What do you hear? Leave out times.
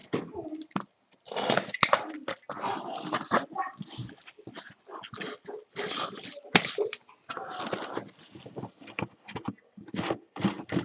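Cardboard shipping case of trading-card hobby boxes being opened by hand, and the small boxes pulled out and set down in a stack. It comes as an irregular run of scrapes, taps and knocks of cardboard on cardboard.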